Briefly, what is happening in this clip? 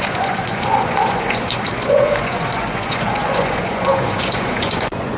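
Sugar syrup boiling in a small nonstick saucepan as it cooks toward caramel: a faint, irregular crackle of bubbles popping.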